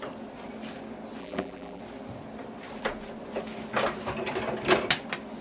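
Light off-camera clatter of tableware being handled: scattered clicks and knocks, busiest and loudest about three and a half to four and a half seconds in, over a faint steady hum.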